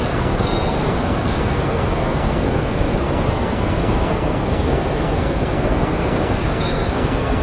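Mountain stream rushing over boulders in whitewater rapids: a loud, steady rush of water.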